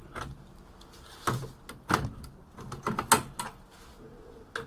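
Back plate of an Apple eMac being pried off with pliers: a series of clanks, knocks and scrapes, the loudest about three seconds in.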